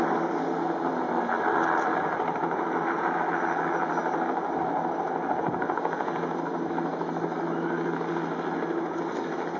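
Bell 206B-3 JetRanger III helicopter hovering low and setting down on its skids: the steady run of its single turboshaft engine and the beat of its two-bladed main rotor, easing off slightly near the end.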